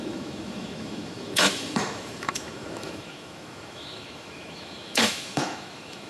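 Two bow shots about three and a half seconds apart. Each is a sharp crack of the bowstring's release, followed less than half a second later by a smaller smack of the arrow striking the foam 3D animal target.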